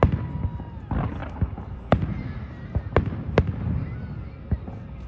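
Fireworks display: aerial shells bursting with sharp, irregular bangs, about five loud ones, with a patch of crackling about a second in.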